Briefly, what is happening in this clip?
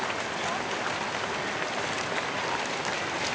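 Steady din of a mass running race: many runners' footsteps on a cobbled street mixed with a general hubbub of crowd voices.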